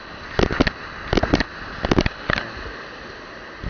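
Handling noise from fingers tapping and rubbing on a phone in a waterproof pouch, close to its microphone: about seven sharp clicks, several in quick pairs, in the first two and a half seconds.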